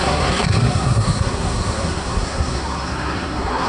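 DJI Phantom 3 Professional quadcopter climbing, its motors and propellers heard from the ground as a hum of several steady tones that fades after the first second or so, over a low rumble.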